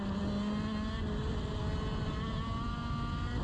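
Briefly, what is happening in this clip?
TM KZ-R1 125cc two-stroke shifter kart engine at racing speed, its revs climbing and dropping back over and over through gear changes and corners.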